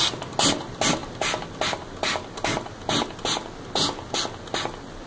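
Hand trigger spray bottle pumped quickly over and over, about fifteen short sprays a bit more than two a second, each a click of the trigger followed by a brief hiss of mist.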